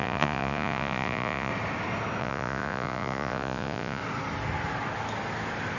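A steady low mechanical drone, like a distant motor, with one short click about half a second in.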